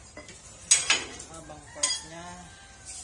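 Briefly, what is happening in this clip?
Steel rebar and a steel pipe bending lever clanking against a steel rebar-bending jig as stirrups are bent by hand.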